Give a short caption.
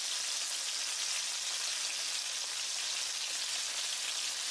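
Seasoned, breaded fish fillets shallow-frying in hot oil in a skillet: a steady, even sizzle.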